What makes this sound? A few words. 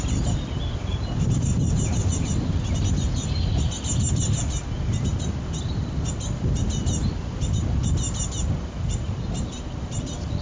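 birds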